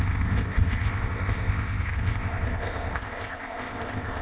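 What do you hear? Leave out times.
Classic racing sidecar outfit's engine running hard at speed, heard onboard with heavy wind rumble on the microphone.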